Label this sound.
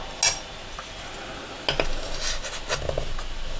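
grind gauge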